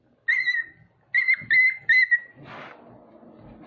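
Dog yelping in pain as the needle goes into its hind leg: four sharp, high-pitched cries in quick succession, then a shorter, rougher cry and quieter, lower whining.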